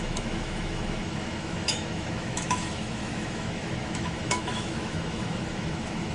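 A perforated steel skimmer clinking against the pan a few times while fried cashews, raisins and bay leaves are scooped out of hot ghee, over a low steady hiss.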